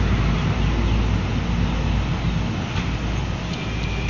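Steady low background rumble, with a few faint light clicks about three to four seconds in from small steel tweezers working inside a dismantled common rail diesel injector.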